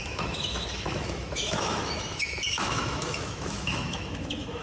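Badminton rally: several sharp racket hits on the shuttlecock, with sneakers squeaking briefly on the court floor.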